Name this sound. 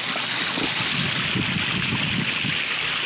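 waterfall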